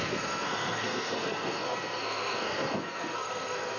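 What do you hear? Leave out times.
Airbus A330-200 jet engines at taxi power as the airliner moves slowly past: a steady rushing jet noise with a thin high whine. It slowly grows quieter as the aircraft turns away.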